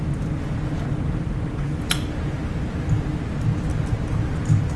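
A few scattered computer keyboard keystrokes, sharp isolated clicks, over a steady low hum.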